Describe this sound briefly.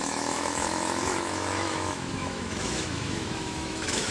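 A motor vehicle's engine running steadily.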